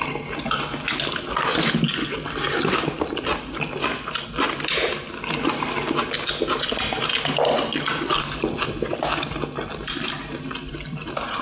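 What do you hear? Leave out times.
Several people eating at a table: wet chewing and mouth sounds, with chopsticks and spoons clicking irregularly against ceramic bowls and plates.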